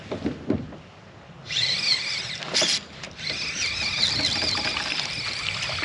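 Fishing reel being cranked to bring in a fish: a steady whirring that starts about two seconds in, with a brief sharp noise about a second later.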